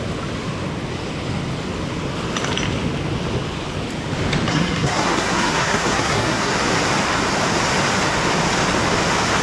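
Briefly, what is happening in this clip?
Steady rush of flowing river water mixed with wind noise on the microphone.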